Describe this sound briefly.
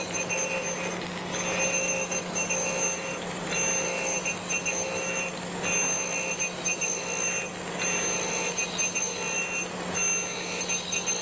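Reid surface grinder taking a heavy roughing cut on a metal plate. The spindle motor hums steadily under the grinding wheel's ringing screech, which comes and goes as the table carries the work back and forth under the wheel.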